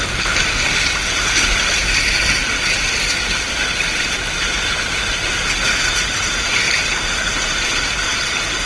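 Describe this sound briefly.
Water rushing and splashing along the hulls of a Windrider 17 trimaran sailing in light wind, a steady wash, with a low rumble of wind on the microphone.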